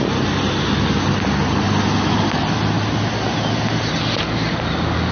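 Steady hum of road traffic, with a few sharp clicks, the loudest about four seconds in.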